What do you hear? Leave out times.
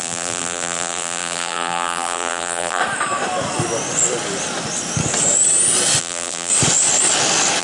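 Brushless electric motor of a 1:10 RC touring car (Leopard 8.5T) whining, its pitch gliding up and down as the car speeds up and slows around the track. A few short sharp knocks are mixed in.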